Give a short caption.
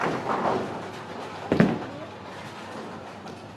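Bowling alley sounds.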